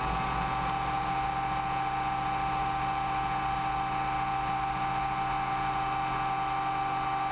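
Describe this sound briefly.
Align T-Rex 550E electric RC helicopter heard from its onboard camera in flight: a steady whine from the electric motor and gears with rotor hum. The pitch shifts slightly a few times as the head speed changes.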